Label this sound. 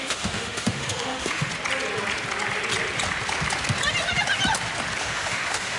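badminton rally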